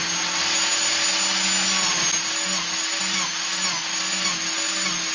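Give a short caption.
Biscuit jointer switched on and running noisily with a high whine. It is plunged into the timber and drawn along to cut a wide slot, its pitch dipping and wavering under load.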